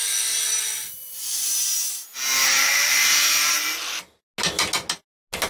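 Angle grinder with a cut-off disc cutting through steel angle clamped in a vise, running in three passes with brief dips about one and two seconds in. After it stops, a few sharp clicks come in two short clusters.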